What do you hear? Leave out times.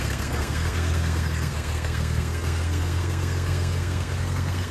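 1947 Ford 2N tractor's four-cylinder flathead engine starting and running.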